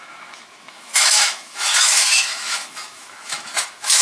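Thin sheet-metal RF shields for an Amiga 500 clattering and clinking as they are handled and sorted through, in a few separate bursts starting about a second in.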